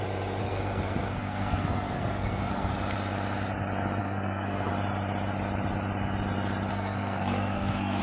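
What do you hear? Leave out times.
Rába 245 articulated tractor's diesel engine running steadily under load while pulling a seedbed cultivator.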